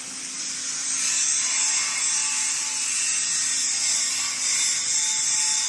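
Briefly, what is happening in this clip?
Mini cable granulator's electric motors running during shutdown.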